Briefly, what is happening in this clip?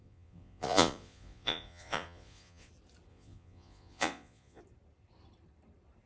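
Kitchen dishes and utensils clinking and knocking: about nine separate strikes, unevenly spaced, one with a brief metallic ring.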